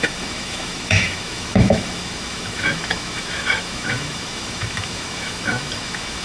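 Two sharp clicks about half a second in, then soft, irregular scraping as a butter knife spreads peanut butter across a slice of toast on a plate.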